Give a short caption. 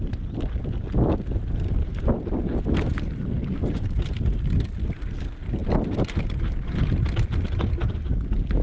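Mountain bike descending a dirt forest trail at speed: continuous wind buffeting on the action camera's microphone and tyres rolling on dirt, with frequent knocks and rattles as the bike goes over bumps.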